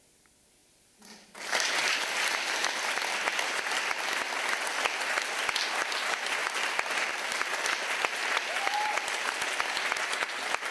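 Theatre audience applauding, breaking out suddenly about a second in after near silence and holding steady.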